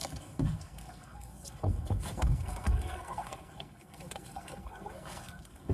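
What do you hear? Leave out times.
A canoe under way on a lake: irregular knocks and splashes of paddling and water against the hull, over an uneven low rumble.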